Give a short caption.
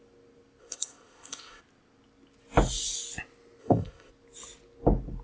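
A few faint sharp clicks.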